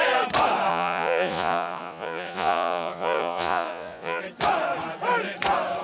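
A crowd of men beating their chests in unison during matam, one sharp slap about every second, while many voices chant and call out together between the beats.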